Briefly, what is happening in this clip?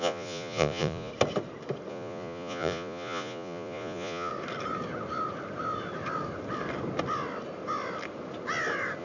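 Crows cawing in repeated series, over scattered knocks and clicks from a kayak being handled on a sliding roof rack.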